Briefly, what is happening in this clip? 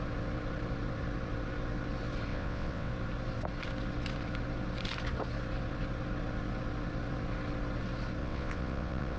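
Steady machine hum with several fixed tones, running evenly throughout.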